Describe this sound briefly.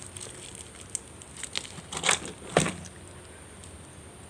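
Hands tearing apart a piece of crispy fried chicken and handling it in a paper-lined cardboard box, in four short noisy bouts.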